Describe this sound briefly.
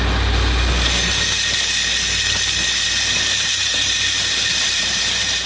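Oil-filter production machinery running, with a steady hum and frequent sharp clinks of stamped metal filter end plates knocking together and sliding along the line.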